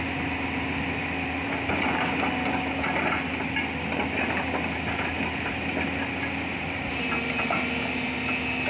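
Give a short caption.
Tracked excavator's diesel engine running steadily while its steel bucket digs into rocky soil, with scrapes and knocks of the bucket on stones and earth.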